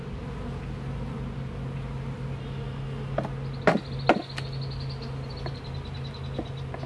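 A package of Russian honey bees humming steadily, with a few sharp knocks and taps from about three seconds in as the package is handled, and a faint thin high squeak lasting a few seconds around the middle.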